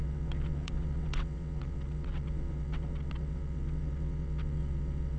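Steady low hum inside a passenger train carriage, with a few faint scattered clicks and ticks.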